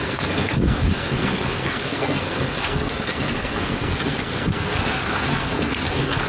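Water running and trickling steadily into a circular fish hatching tank, with a few short low knocks near the start and one about four and a half seconds in.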